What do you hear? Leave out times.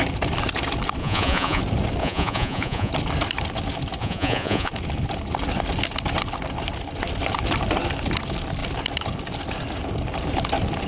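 Mountain bike clattering at speed down a rough dirt trail, heard from a GoPro on the rider: tyre and trail noise with wind rushing over the microphone and many sharp knocks as the bike hits bumps.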